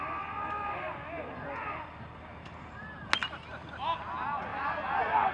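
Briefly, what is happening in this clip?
Voices calling out across a baseball field in several bursts. A few sharp pops of a baseball smacking into a leather glove come through.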